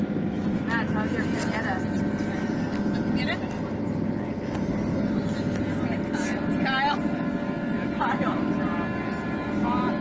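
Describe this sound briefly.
Steady engine drone of a sailing boat motoring with its sails furled, mixed with wind on the microphone and bits of indistinct passenger chatter.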